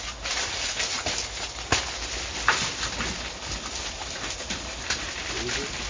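Potting soil pouring from a plastic bag into a plastic storage tote, with the bag crackling and the soil rustling, and two knocks about one and a half and two and a half seconds in.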